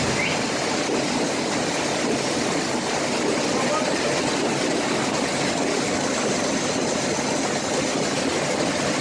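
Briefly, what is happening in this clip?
Roland RFK3B sheetfed offset printing press running, a loud steady mechanical din.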